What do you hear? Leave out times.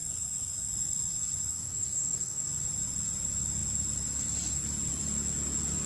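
A steady high-pitched insect drone, with no break and no change in pitch.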